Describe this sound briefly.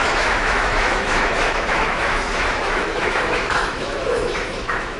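A crowd applauding and cheering main engine cutoff and stage separation, slowly dying down.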